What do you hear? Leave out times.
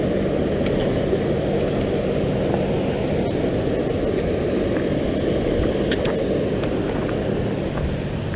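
Steady low rumble of wind on the microphone and moving water, with a few faint clicks scattered through.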